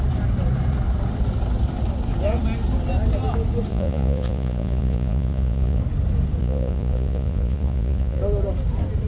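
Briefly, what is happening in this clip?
Steady low outdoor rumble.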